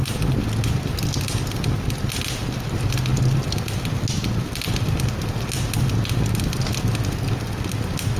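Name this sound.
wood fire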